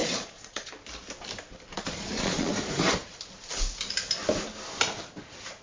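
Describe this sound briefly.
Utility knife slicing through packing tape on a large cardboard box in several strokes.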